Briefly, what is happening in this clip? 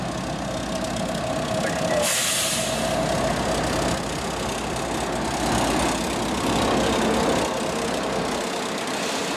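Several CSX diesel locomotives rumbling past at low speed, their engines running steadily.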